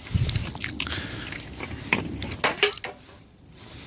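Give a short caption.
A hard plastic Shoei motorcycle helmet is handled and shifted on paving stones, scraping, knocking and crackling in an irregular run.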